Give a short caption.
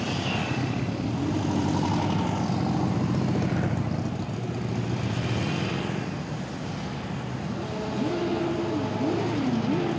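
A column of motorcycles, big cruisers and sport bikes, riding past at low speed, their engines running and revving up and down as they go by one after another.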